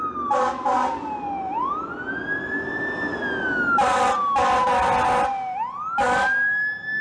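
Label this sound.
fire truck siren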